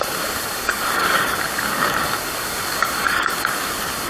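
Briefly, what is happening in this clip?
Irregular sharp clicks and taps from hands working a fishing reel.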